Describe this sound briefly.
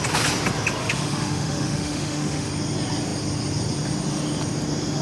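Steady insect chorus, a continuous high-pitched buzz.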